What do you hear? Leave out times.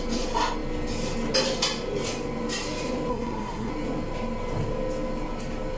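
Butcher's knife cutting and scraping meat from a carcass on a wooden block, with irregular sharp clicks of metal on bone, block and steel mesh glove.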